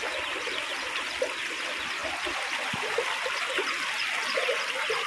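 Hot oil sizzling steadily as a puri deep-fries in a kadai: an even hiss with fine crackling and small scattered pops.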